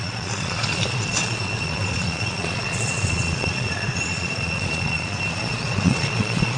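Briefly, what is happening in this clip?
Outdoor ambience: a steady high-pitched whine over a low rumble, with a few faint short chirps and clicks.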